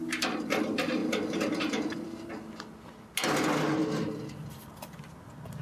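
Wrought-iron gate rattling as its latch is worked, then one sharp metallic clank about three and a half seconds in that rings briefly.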